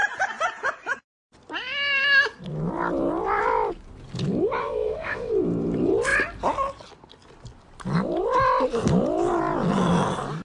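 Tabby cat yowling in a string of long, drawn-out wails that rise and fall in pitch, after a brief gap about a second in.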